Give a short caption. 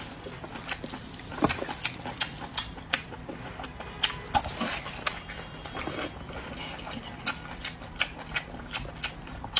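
Close-miked eating sounds of a person biting into and chewing soft stuffed pork stomach: many short wet mouth clicks and lip smacks.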